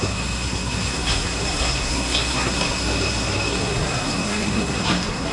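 Steady low mechanical rumble with a faint high steady whine from a parked airliner's machinery and the jet bridge at the aircraft door, broken by a couple of sharp knocks from footsteps on the jet bridge floor about one and a half seconds in and again near the end.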